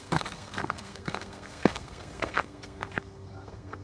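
Footsteps of a person climbing down off a boulder and walking away over stony ground: a string of irregular steps and scuffs.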